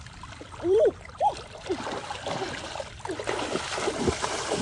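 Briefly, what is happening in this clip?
Shallow river water splashing and sloshing as a person wades through it and lunges with both hands to grab fish.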